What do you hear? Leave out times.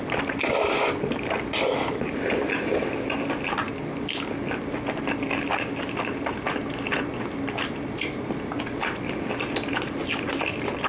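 Close-miked chewing of cheese-baked spaghetti: a steady run of wet, sticky mouth clicks, with a few louder bites.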